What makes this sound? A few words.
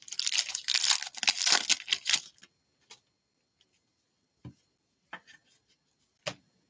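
pack wrapper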